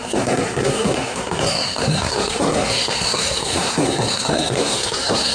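Dense fireworks: rockets and firecrackers going off in rapid, overlapping bangs and crackle. From about one and a half seconds in, several high whistles slide down in pitch over the bangs.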